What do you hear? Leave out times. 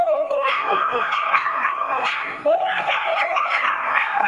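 A litter of four-week-old Soft Coated Wheaten Terrier puppies howling together, set off by a strange voice: several long arching howls rise and fall, overlapped by many short, high yips and whines.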